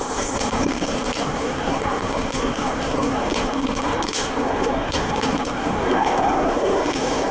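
Jowar (sorghum) kernels popping in a dry pan on low heat: scattered sharp pops at irregular intervals, a few of them louder than the rest.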